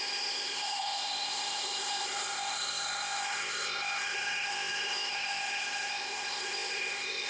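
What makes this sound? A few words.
router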